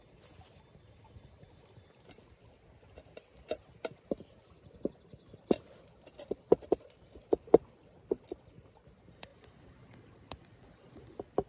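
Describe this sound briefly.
Pocketknife blade cutting into a toasted English muffin.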